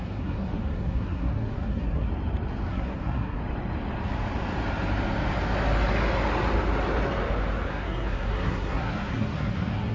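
Boeing 737 airliner's jet engines on final approach to land: a steady, loud rumble and hiss that swells slightly around the middle as the aircraft comes closer.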